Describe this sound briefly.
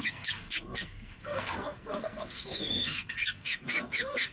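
A litter of Great Dane puppies whining and whimpering.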